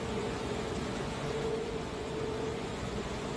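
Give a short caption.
Automatic car wash running, its cloth wash strips sweeping and slapping over a wet car in a loud steady wash noise, with a constant machine hum underneath.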